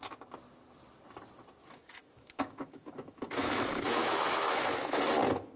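Small metal clicks and knocks as a bracket and bolt are fitted, then a cordless ratchet runs for about two seconds driving the bolt in, stopping near the end.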